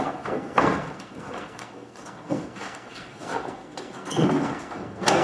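Plastic grille and trim panel of a Chevy Colorado rattling and scraping as it is pried loose from its retaining clips: several short scrapes and knocks, the loudest near the end.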